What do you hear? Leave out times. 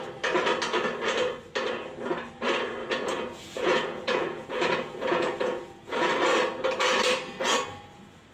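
Metal-and-plastic clinking and clicking from the hub of a box-strapping coil dispenser reel as its metal spokes and centre fitting are worked by hand.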